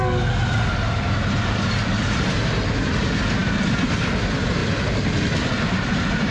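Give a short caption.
Pakistan Railways Khyber Mail express passenger train passing close by at speed.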